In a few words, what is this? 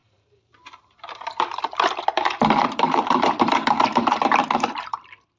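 spoon stirring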